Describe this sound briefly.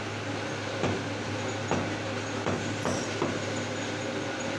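Butcher's cleaver chopping mutton on a wooden chopping block.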